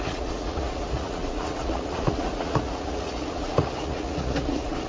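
A cloth wiping down a boat's window frame by hand: soft rubbing with a few light taps, over a steady background hum.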